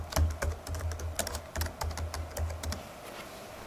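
Typing on a computer keyboard: a quick run of key clicks that stops about three seconds in.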